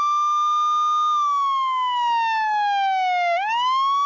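A siren wails on one high tone, slides slowly down for about two seconds, then sweeps quickly back up and holds steady.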